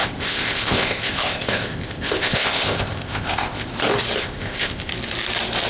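Very thick corrugated cardboard crunching and crackling in irregular snaps as it is cut with scissors and then pressed and bent by hand.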